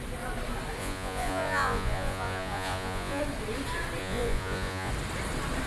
Xinyi Rd., Xizhi Dist., New Taipei City - Traditional markets
New Taipei City, Taiwan, 4 November 2012, ~07:00